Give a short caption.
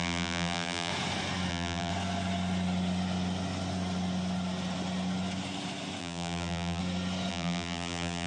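Kubota DC-70 rice combine harvester running steadily while it cuts and threshes rice: a loud, even engine drone.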